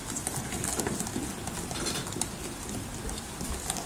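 Hand mixing a wet coconut-cream batter in a stainless steel bowl set on a wooden block, with scattered light clicks and knocks.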